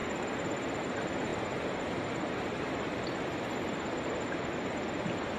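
Steady rush of river water flowing over rapids.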